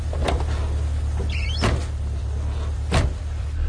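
Car doors opening and shutting: a few clunks, then a loud slam a little after three seconds, over the low steady hum of the car's engine idling.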